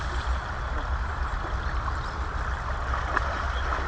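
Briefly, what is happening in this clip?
River water rushing steadily past the bank, under a constant low rumble, with a few faint, short, high bird chirps.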